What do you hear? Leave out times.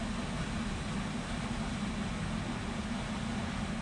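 Inflatable raft riding through the water in a water coaster's flume, a steady low rush of water and hull on the slide with no break.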